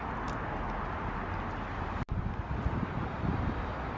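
Outdoor parking-lot noise: wind buffeting the microphone over distant traffic, cutting out abruptly for an instant a little past halfway.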